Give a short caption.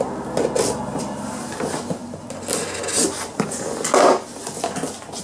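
Plastic shrink-wrap being cut with scissors and pulled off a cardboard box.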